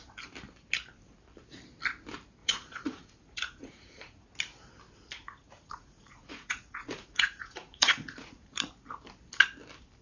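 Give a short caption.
Chewing on jawbreaker hard candy.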